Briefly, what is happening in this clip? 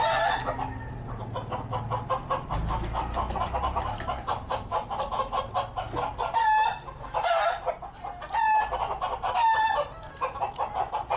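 Chickens clucking, a steady run of short repeated calls with several louder, longer calls among them.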